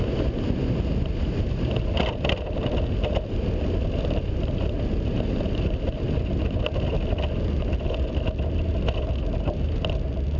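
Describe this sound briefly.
Mazda Miata's four-cylinder engine running under load on a snow rallycross course, its pitch rising and falling with throttle and gear changes.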